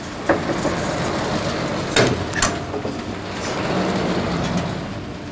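Sliding chalkboard panels being moved with a long pole: a few sharp knocks and clunks, the loudest about two seconds in, and a low rumble around four to five seconds in as a panel slides.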